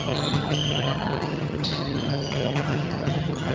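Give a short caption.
Basketball game in an echoing gym: the ball bouncing on the hardwood court amid a steady buzz of spectators talking and calling out.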